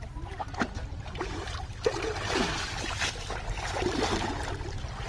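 Shallow pond water sloshing and splashing as a man wades through it and hauls in a cast net, the splashing growing louder from about two seconds in.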